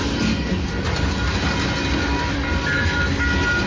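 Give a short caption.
Freight cars of a Norfolk Southern train rolling past close by.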